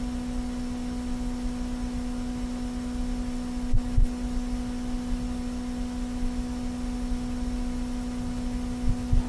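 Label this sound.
hum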